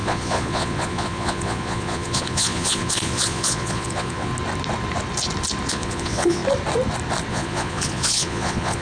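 Domestic rabbit biting and chewing watermelon rind: crisp crunches that come in quick clusters with short pauses between them.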